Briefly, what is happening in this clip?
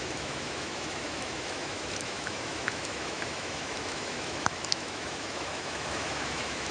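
Steady rain falling, heard as an even hiss with scattered sharp taps of drops.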